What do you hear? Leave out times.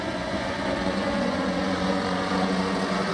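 The OctoPorter quadplane drone's propellers running in flight during its transition between rotor-borne hover and wing-borne flight.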